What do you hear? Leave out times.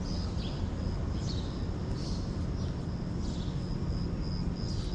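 Birds chirping.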